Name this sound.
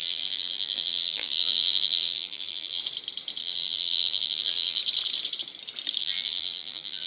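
frogs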